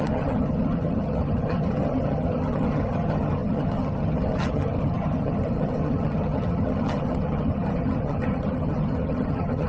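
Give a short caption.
Light-aircraft cabin noise picked up through the intercom.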